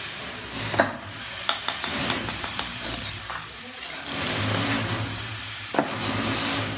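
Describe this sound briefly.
Bricklaying with a steel trowel.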